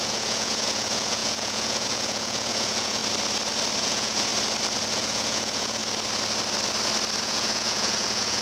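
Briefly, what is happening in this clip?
Steady cabin noise of a Piper Cherokee Arrow in flight.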